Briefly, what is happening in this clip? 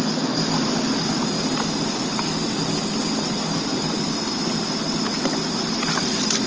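RXT 255 personal watercraft's engine running steadily at low revs, around 1700 rpm, at slow cruising speed, with water rushing along the hull and a faint steady high whine above it.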